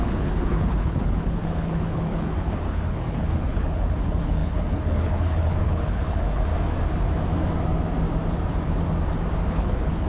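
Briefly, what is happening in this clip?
Steady rumble of city street traffic, with a constant low engine hum running underneath.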